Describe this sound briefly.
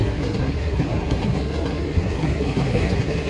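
A train rolling past close by: a steady, loud rumble of steel wheels on the rails as its cars go by.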